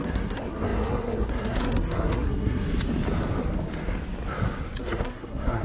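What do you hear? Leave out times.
Mountain bike ridden fast down a dirt trail: steady wind rush and rumble on the bike-mounted microphone, with tyre noise and frequent clicks and rattles from the bike over bumps.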